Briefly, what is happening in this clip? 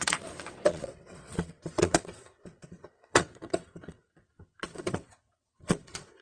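Snap-fit plastic trim strip on a dehumidifier's casing being pushed and flexed by hand to release its hidden clips: irregular plastic clicks, creaks and short scrapes.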